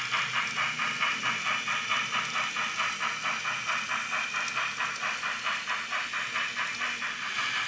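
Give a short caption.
Sound-equipped N-scale model of Union Pacific 4-8-4 steam locomotive 844 chuffing as it pulls away with a train.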